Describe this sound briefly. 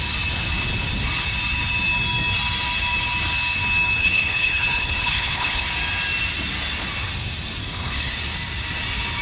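Freight cars (boxcars and covered hoppers) rolling past on steel rails, a steady rumble of wheels on track.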